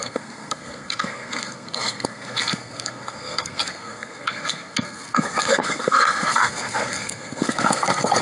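A dog playing with a large toy ball on grass: a run of knocks and clicks as its mouth and paws hit the ball, busiest about halfway through and near the end.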